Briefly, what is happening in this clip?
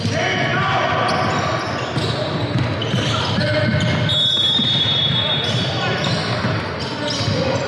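A basketball being dribbled on a hardwood gym floor, with players and spectators talking and calling out in the echoing hall.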